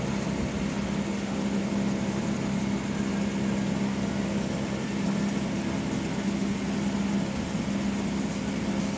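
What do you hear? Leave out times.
A steady low hum runs throughout, with a few faint low knocks.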